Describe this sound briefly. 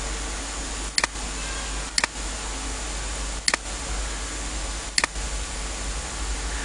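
Computer mouse button clicking.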